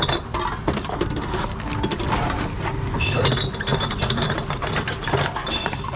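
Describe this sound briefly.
Glass bottles and aluminium cans clinking and rattling against each other as they are handled and pushed into the intake ports of reverse vending machines, over a steady low hum.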